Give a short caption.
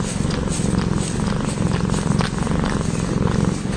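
Ragdoll kitten purring steadily and close up, with many faint crackles mixed in.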